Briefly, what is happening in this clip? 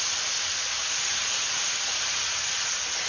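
Food sizzling in hot oil in a wok, a loud steady hiss with a few scattered pops.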